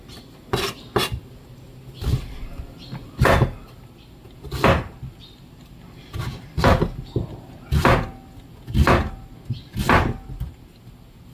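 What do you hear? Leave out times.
Chef's knife chopping firm kabocha squash into chunks and striking the cutting board.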